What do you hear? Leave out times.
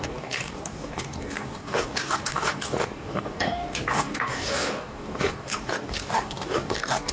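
Close-miked wet chewing and mouth smacking of a person eating soft pig brain in chili oil, with many short clicks and smacks throughout.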